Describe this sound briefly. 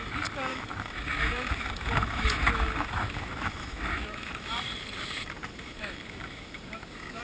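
Skis scraping and hissing over packed snow.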